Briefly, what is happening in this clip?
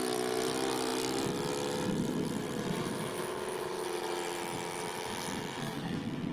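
Twin-engine propeller plane making low flypasts.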